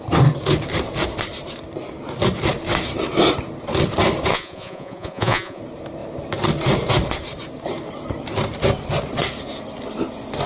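Kitchen knife finely shredding a crisp white cabbage on the worktop: runs of quick crunchy slicing cuts in short bursts with brief pauses between them.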